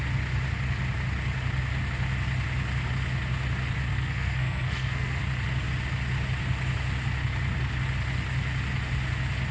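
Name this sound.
diesel engine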